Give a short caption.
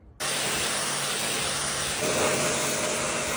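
Pressure washer spraying a dirty boat deck.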